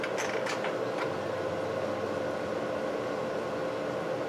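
A handful of light clicks in the first second or so as the tablet's metal-framed display assembly is handled, over a steady fan-like hum with one constant tone.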